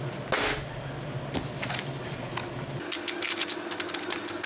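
A sharp thump about half a second in, then a fishing-tackle catalog's paper pages being flipped rapidly, a quick run of page flicks in the second half.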